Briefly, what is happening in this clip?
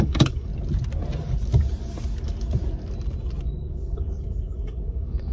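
Steady low engine and road rumble inside a moving car's cabin.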